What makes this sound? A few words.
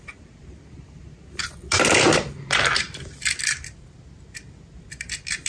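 toy cars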